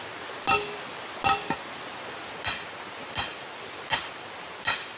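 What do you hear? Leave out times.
Hand forging with a hammerstone on hot iron axe stock.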